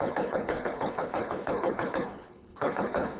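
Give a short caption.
Chef's knife chopping cabbage into fine shreds on a plastic cutting board: a fast, steady run of knife strokes, broken by a couple of short pauses.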